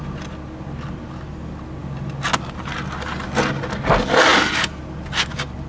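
A plastic CD jewel case being handled and opened by hand: a few sharp plastic clicks, then a louder scraping clatter of the case as it opens, about three and a half to four and a half seconds in, and one more click just after.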